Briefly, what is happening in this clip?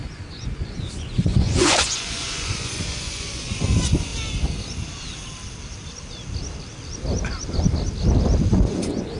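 Wind buffeting the microphone, with small birds chirping.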